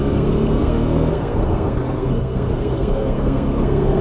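Motorcycle engine running steadily at cruising speed while riding, heard with a low wind rumble on the camera's microphone.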